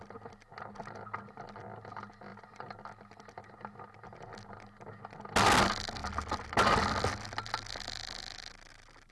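Crackling, rattling handling noise from a hang glider's frame and sail as it is walked over rough ground, picked up by a camera mounted on the glider. Halfway through come two loud rushing bursts about a second apart as the glider is tipped nose-up, and the sound then fades out.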